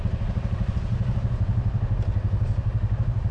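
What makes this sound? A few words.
motorcycle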